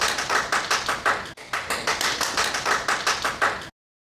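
Hands clapping in quick, even claps, about five a second, with a brief break about one and a half seconds in. The clapping cuts off suddenly near the end.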